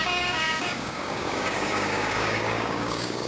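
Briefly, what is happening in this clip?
Heavy show trucks (Scania R-series and Volvo FH tractor units) driving past one after another, their diesel engines rising and falling in pitch as they pull away.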